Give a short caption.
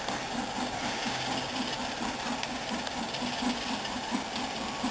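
Diesel locomotive engine idling, with an even pulse and a faint hiss over it.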